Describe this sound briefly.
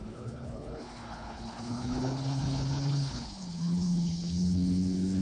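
A Mitsubishi Lancer Evolution's turbocharged four-cylinder engine held at high revs as the car drifts on a wet skidpan.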